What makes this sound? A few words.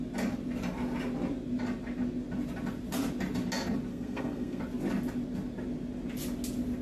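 flush plate fittings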